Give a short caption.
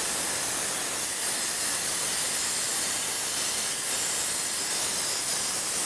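Steady hiss of compressed air blowing from the forward skipper ball of a Cobraview duct inspection camera as it is worked down a sheet-metal heating duct. The air comes from a compressor pumping around 200 psi.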